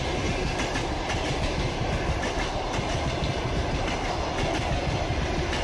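Blue passenger train coaches rolling past on the track: a steady rumble with the clickety-clack of the wheels over the rail joints.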